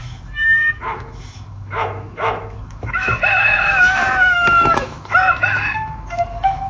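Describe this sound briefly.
Recorded farmyard animal calls played through a children's sound book's small speaker, one call after another.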